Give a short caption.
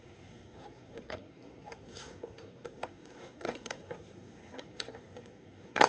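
Handling noise from opening the plastic front panel of a speaker cabinet.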